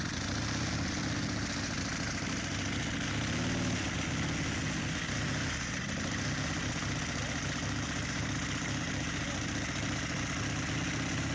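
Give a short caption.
Harley-Davidson chopper's V-twin engine running loudly at low revs, its pitch swelling and falling a few times under light throttle as the bike rolls slowly.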